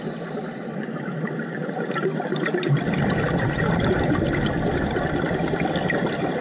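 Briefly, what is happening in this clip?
Scuba regulator breathing heard underwater.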